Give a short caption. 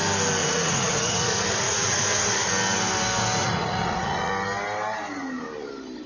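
Zomax ZNG 4303 two-stroke brush cutter engine running at high revs.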